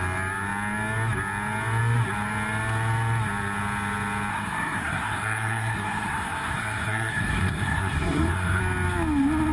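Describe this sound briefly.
Onboard sound of a racing sportbike's engine at high revs. Its pitch sags and climbs as the bike slows and accelerates.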